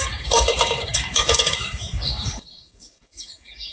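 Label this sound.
birds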